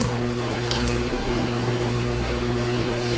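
Electric potter's wheel running with a steady hum, with faint wet sounds of clay and water under the hands as the wall of a bowl is pulled up.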